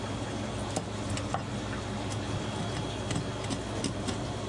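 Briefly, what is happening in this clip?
A kitchen knife cutting through pufferfish flesh and tapping on a plastic cutting board, giving scattered short clicks and knocks. Under it runs a steady machine hum with a faint high whine.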